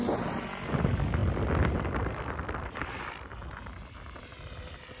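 Protos 770X Evo electric RC helicopter in flight: its rotors and brushless motor whine steadily, and a louder rotor rush swells up about half a second in and eases off again.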